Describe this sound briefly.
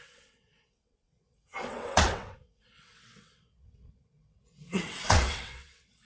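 Sneakers landing on a hard floor from squat jumps.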